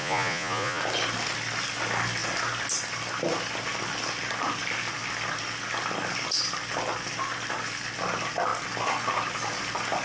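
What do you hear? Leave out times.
Oil sizzling and crackling steadily in a frying pan where soy-marinated chicken pieces have been frying, with a few sharper clicks scattered through.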